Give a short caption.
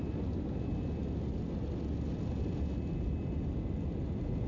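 Airbus A320 jet engines at takeoff thrust, heard from inside the cabin as the airliner speeds down the runway and lifts off. It is a loud, steady roar with a heavy low rumble.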